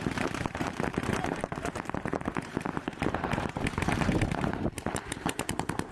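Paintball markers firing in rapid streams during a speedball game: a dense run of sharp pops, many per second, overlapping throughout.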